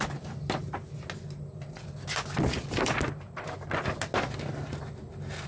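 Paper instruction booklet of a plastic model kit being handled and opened: page rustles and light taps, with one louder thump a little under two and a half seconds in, over a low steady hum.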